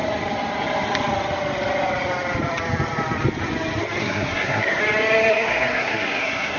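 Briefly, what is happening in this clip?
Motor engine running, its pitch slowly falling and rising several times as the revs change.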